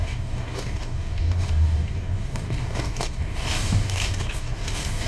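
Steady low rumble inside a stationary car's cabin, with soft rustling and small clicks from someone shifting in the back seat, busiest about three and a half seconds in.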